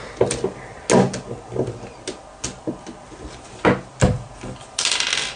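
K'nex plastic rods and connectors clicking and knocking as they are snapped and pushed together on a model, a string of separate sharp clicks with two louder ones. About five seconds in, a brief scraping rustle.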